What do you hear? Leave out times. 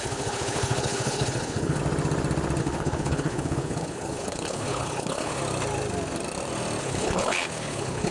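Honda C90's single-cylinder four-stroke engine running after a cold start.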